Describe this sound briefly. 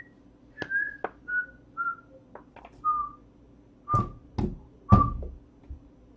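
A person whistling an idle, wandering tune in short notes, with sharp clicks among the notes.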